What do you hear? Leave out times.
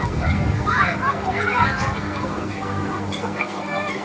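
Waterfowl calling, goose honks among them, mixed with distant visitors' and children's voices.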